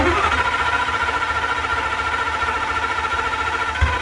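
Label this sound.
engine starter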